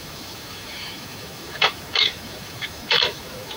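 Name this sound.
clicks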